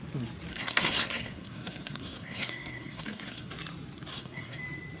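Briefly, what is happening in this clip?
Crinkling of a drink carton squeezed in the hand as a baby monkey sucks from it.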